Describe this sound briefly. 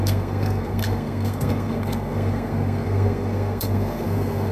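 A person chewing soft dumplings, with squishy mouth sounds and a few sharp clicks of chopsticks against the bowl, over a steady low hum.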